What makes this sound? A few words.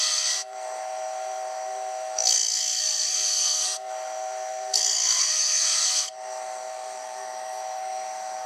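mini lathe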